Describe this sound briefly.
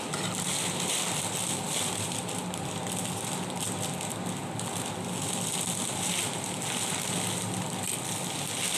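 Plastic snack wrappers and a plastic bag crinkling and rustling as packets are handled and stacked.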